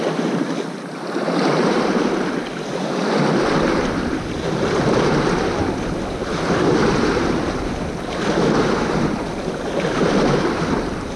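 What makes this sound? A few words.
waves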